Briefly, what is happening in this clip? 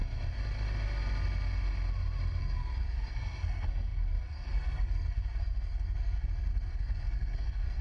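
Motorcycle running along a mountain road, heard from a camera mounted on the bike, under a steady low rumble.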